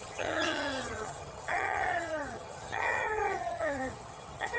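Squeaker inside a plush dog toy giving four long squeaks, about a second each and each falling in pitch, as the toy is squeezed and tugged.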